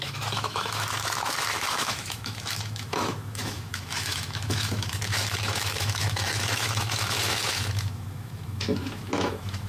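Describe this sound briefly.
Clear plastic bag crinkling and rustling as it is handled and opened to take out a wall charger and its cord, with a few sharp crackles.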